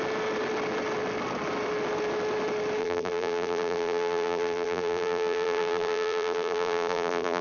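Yamaha R6 inline-four sport-bike engine running hard at a steady pitch through a long corner, heard onboard with heavy wind rush on the microphone; the pitch dips slightly near the end.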